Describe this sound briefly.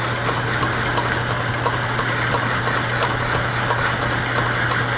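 Wood lathe running with a faint steady low hum while a wet Micro-Mesh pad rubs on the spinning CA-finished turning.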